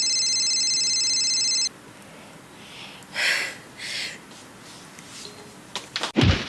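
A steady high ringing tone for about two seconds, then two soft breathy sighs and a short, loud thump near the end.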